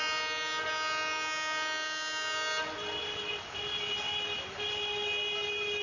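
Diesel locomotive's air horn sounding: one long blast of several notes together, then, about two and a half seconds in, a run of shorter blasts on a different tone.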